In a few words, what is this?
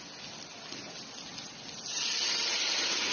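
pouring water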